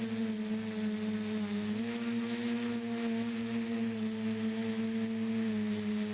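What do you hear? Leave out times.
Quadcopter's electric motors and propellers whining steadily, heard up close from a camera mounted on the frame. The pitch dips and recovers a few times as the throttle changes.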